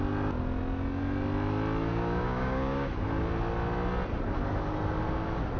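Yamaha Ténéré 700 World Raid's 689 cc CP2 parallel-twin engine pulling hard under acceleration. Its pitch climbs, drops at a gear change about three seconds in, climbs again and drops at another upshift just after four seconds.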